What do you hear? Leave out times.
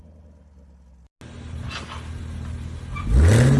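Land Rover Defender V8 revved repeatedly while standing still through an aftermarket exhaust, the note rising and falling with each blip of the throttle.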